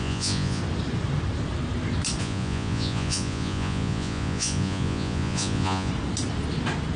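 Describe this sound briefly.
Scissors snipping through zinnia stems: about nine sharp, separate clicks at uneven intervals, over faint steady background noise.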